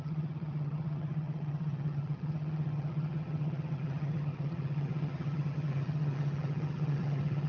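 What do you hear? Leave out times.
Florida East Coast diesel locomotive 433 approaching with a steady engine drone that grows louder as it nears.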